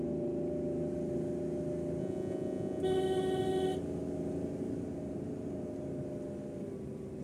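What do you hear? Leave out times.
A vehicle's engine running steadily while climbing a winding mountain road, heard from inside the cabin.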